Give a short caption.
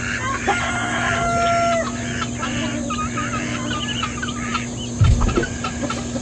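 Backyard chicken flock clucking and calling.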